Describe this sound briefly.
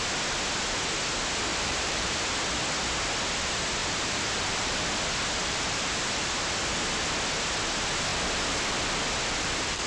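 Loud, steady static hiss from the audio channel of an analog 5.8 GHz FPV video downlink.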